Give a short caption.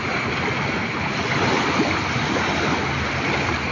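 Small sea waves lapping in shallow water, a steady wash with wind on the microphone.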